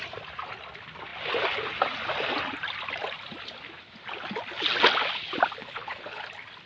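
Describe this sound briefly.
Small waves washing in over sand and shell grit at the water's edge.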